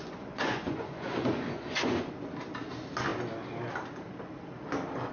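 Stainless steel top panel of a Scotsman ice machine being lifted and slid back off the cabinet: a series of sharp metal knocks and scrapes, the loudest about one and a half seconds in.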